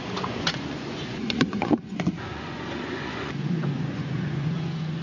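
Motorbike street traffic: engines running with a steady low hum, and a few sharp knocks around one and a half seconds in.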